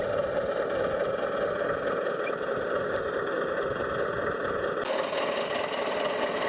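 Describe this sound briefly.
Radio-controlled scale trucks running with a steady engine drone.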